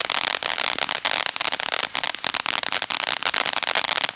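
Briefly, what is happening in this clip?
Ground fountain firework, Red Rhino's 'Hey There', spraying sparks.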